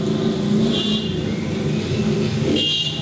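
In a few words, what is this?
traffic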